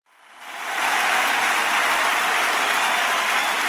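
Audience applause, fading in over about the first second and then holding steady.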